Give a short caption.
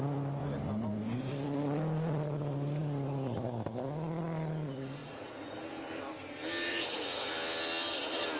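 World Rally Cars' turbocharged four-cylinder engines at full throttle on a gravel stage, several cars passing in turn, the engine note climbing and dropping again and again through gear changes and lifts.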